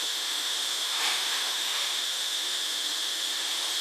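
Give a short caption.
Steady hiss with a faint high-pitched whine held throughout, and a couple of faint clicks.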